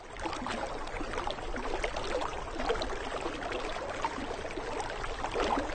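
Water trickling and gurgling: a steady wash of small splashes and bubbly plinks. It starts abruptly just after the beginning and cuts off suddenly at the end.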